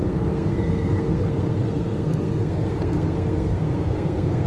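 Steady airliner cabin noise in flight: a low, even rumble of engines and airflow with a faint constant hum over it.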